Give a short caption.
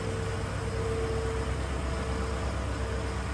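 Large rough-terrain forklift engine running steadily at low revs, with a steady whine over it that swells and fades, as it holds a dyno roller on its boom.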